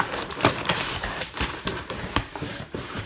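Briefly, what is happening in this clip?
Cardboard box and its packing being opened by hand: irregular rustling and crinkling, with many small clicks and crackles as the flaps are pulled back.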